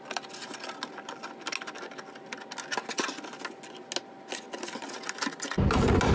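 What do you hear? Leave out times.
Scissors snipping through the thin plastic of a gallon milk jug.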